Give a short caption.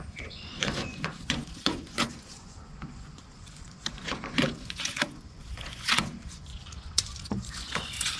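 Repeated knocks and clinks of tools on metal parts of a stern drive under repair, with a few short high squeaks.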